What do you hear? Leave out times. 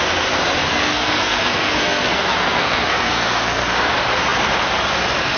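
City street traffic: cars passing and engines rising and falling in pitch as they pull away.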